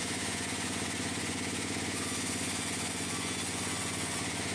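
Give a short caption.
Band sawmill running steadily with a constant machine hum, while its blade cuts through logs.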